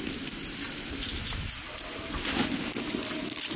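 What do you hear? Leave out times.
Dry, papery onion skin crackling and rustling as an onion is peeled and trimmed with a knife. The crackles come short and irregular.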